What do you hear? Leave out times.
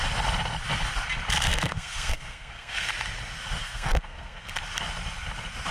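Wind buffeting the microphone and water rushing and spraying along the hull of a small powerboat running fast through rough, confused seas.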